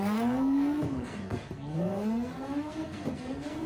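A car engine revving hard in repeated surges, its pitch climbing and dropping every second or two as the car does donuts with its rear wheels spinning. A few short sharp cracks come through over the revving.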